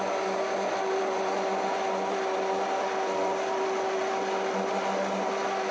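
Commercial hand-held immersion blender running steadily, its motor giving a constant whine as it purees roasted pumpkin soup in a stainless steel pot.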